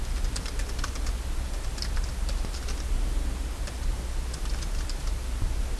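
Typing on a computer keyboard: faint, irregular key clicks over a steady low hum.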